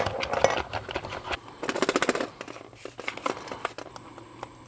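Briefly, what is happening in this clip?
Small clicks, taps and scraping of lens parts as a partly dismantled Canon EF 100-400mm zoom lens is turned in the hands and a collar piece is worked loose. The sounds come in several short bursts.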